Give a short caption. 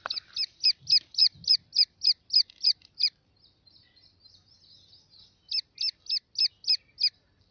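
Grey francolin chick peeping.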